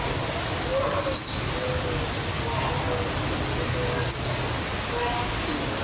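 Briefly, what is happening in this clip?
Forest ambience.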